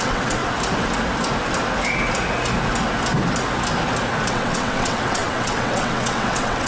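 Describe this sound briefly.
Laboratory stopclock ticking rapidly and evenly as it runs.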